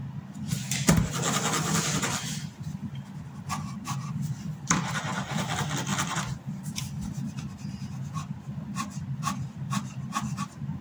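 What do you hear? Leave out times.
Black ink pen scratching on drawing paper.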